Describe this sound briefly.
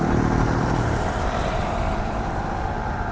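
KTM motorcycle being ridden.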